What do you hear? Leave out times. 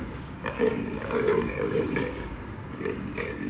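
A lion growling in a run of rough, uneven bursts.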